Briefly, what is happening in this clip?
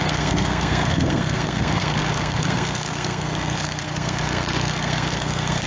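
Electric arc welding on structural steel: the arc crackles and hisses steadily, with a faint steady hum underneath.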